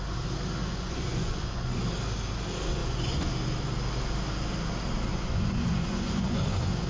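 Steady low rumbling background noise with a faint hiss, rising a little in level around the middle.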